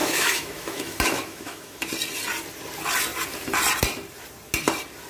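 Metal spoon stirring onions, tomatoes and green chillies sautéing in oil in an aluminium pressure cooker: a steady sizzle with repeated scraping strokes, and the spoon knocking sharply on the pot three times.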